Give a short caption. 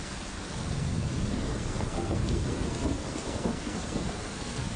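Thunderstorm.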